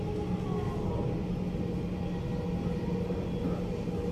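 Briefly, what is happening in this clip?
Dubai Metro train running between stations, heard from inside the front car: a steady hum of motors and wheels on the rails.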